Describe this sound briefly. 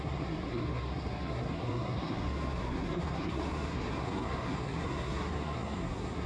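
Commuter train rolling past the platform: a steady rumble of wheels on rail.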